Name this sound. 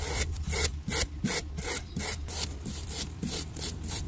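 scrubbing brush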